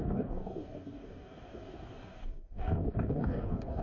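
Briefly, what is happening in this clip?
Scuba diver breathing through a regulator underwater.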